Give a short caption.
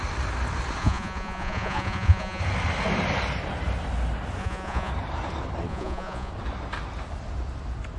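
Snowplow truck and other traffic passing on a snow-covered road, a steady heavy rumble with a broad hiss of tyres and blade on slush, swelling as the plow goes by.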